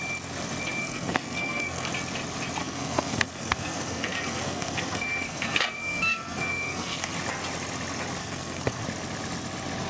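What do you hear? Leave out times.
Engine of a tracked sod-installing machine running steadily, with a tractor's engine behind it. Two runs of short, evenly spaced high beeps come through, and a few sharp clanks.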